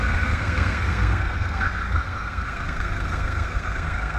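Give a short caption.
Go-kart engine running at speed, its pitch rising and falling gently as the kart goes through the bends. A heavy low rumble of wind buffets the onboard microphone.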